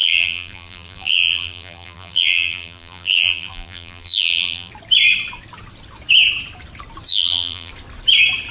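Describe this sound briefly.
Brazilian tanager (Ramphocelus bresilius) calling.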